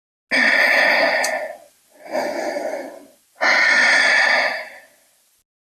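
A woman breathing deeply and audibly while holding a stretch: three long breaths of about a second each, the middle one quieter.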